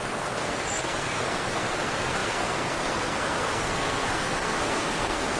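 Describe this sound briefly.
Steady, even rushing of flowing water.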